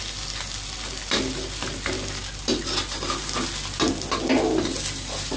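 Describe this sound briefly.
Egg omelette with chopped vegetables sizzling in oil in a wok, while a spatula scrapes and knocks against the pan.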